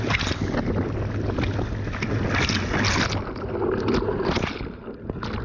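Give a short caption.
Wind buffeting the microphone over rushing, splashing water on a small boat under way, loud and continuous.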